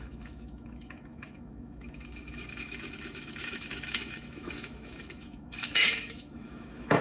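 A shaken cocktail being strained from a metal shaker tin through a cocktail strainer into a stemmed glass: a faint, steady trickle of liquid. Sharp clinks of metal and ice come from the shaker and strainer, one loud one about six seconds in and two more near the end.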